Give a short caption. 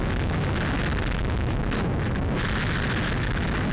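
Wind rushing over the microphone during a parachute canopy descent.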